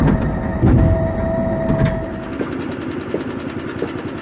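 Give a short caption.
Machine whine from a crane hoist lowering steel tetrapod mold sections on chains, over a low rumble with a few metallic clunks.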